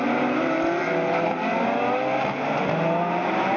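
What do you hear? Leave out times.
Several GT race car engines accelerating out of corners, each pitch climbing through the gears and dropping at every upshift, with many cars overlapping as the pack goes by.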